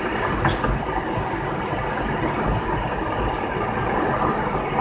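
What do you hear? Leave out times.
Steady road noise inside a moving car: tyres on the pavement and the engine running, with small bumps and rattles.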